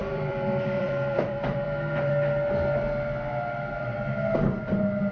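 Kintetsu 9020 series electric train running, heard from inside the car: the Mitsubishi VVVF inverter and traction motors give a steady whine of a few tones that drift slightly in pitch over the rumble of the wheels, with a few sharp clicks from rail joints.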